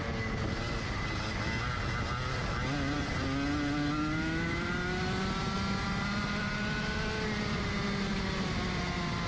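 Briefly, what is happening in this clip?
Rotax Junior Max 125cc two-stroke single-cylinder kart engine, heard onboard, revving up out of corners and dropping back on braking, its pitch climbing and falling several times as it laps. A constant high whine runs underneath throughout.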